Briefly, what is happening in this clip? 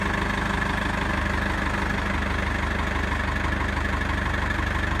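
Tractor engine running steadily, driving the rotating drum of a homemade 2,000-gallon chicken-house pad washer.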